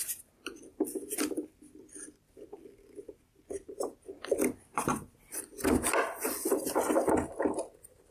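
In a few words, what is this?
cordless drill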